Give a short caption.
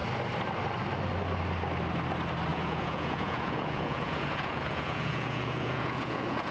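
Plow pickup truck's engine running with a low hum that rises and falls, under a loud, steady rushing noise.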